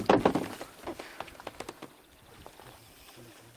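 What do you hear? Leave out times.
Double-bladed kayak paddle dipping into calm river water: irregular splashes and drips as each blade goes in and lifts out.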